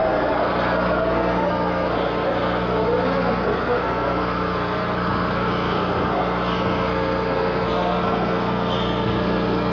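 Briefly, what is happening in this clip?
Indistinct voices of players and spectators around a basketball court, over a steady mechanical hum.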